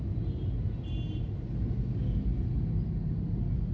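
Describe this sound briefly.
City road traffic.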